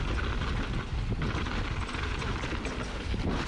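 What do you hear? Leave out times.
Mountain bike riding fast down a rough, rocky dirt trail: a steady rush of wind on the microphone and rumble of tyres on dirt, broken by frequent knocks and rattles as the bike hits rocks and roots.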